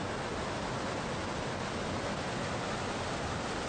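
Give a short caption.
River rapids and falls rushing over granite ledges, a steady even roar of whitewater.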